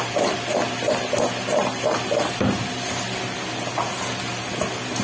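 Seasoned sweet potato and onion pieces tossed in a stainless steel bowl: a quick rhythm of swishes and thuds, about four a second, ending in a sharper knock about two and a half seconds in. After that, fainter sounds of the pieces being mixed by hand.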